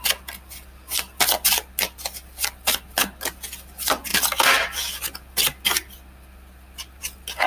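A deck of tarot cards being shuffled by hand: a quick, irregular run of card flicks and slaps that pauses about five and a half seconds in, with a few more near the end.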